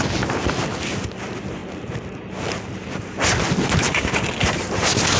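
Clothing rustling and rubbing against a phone's microphone inside a pocket, in irregular scrapes and bumps that grow busier from about three and a half seconds in.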